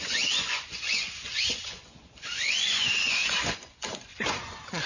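RC monster truck's electric motor and drivetrain whining in short rising bursts as the throttle is blipped, then one longer whine that rises and falls. Near the end come two sharp knocks as the truck crashes and lands on its roof.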